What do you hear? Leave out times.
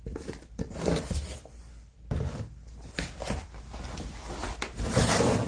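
Irregular clicks, crinkling rustles and crunches.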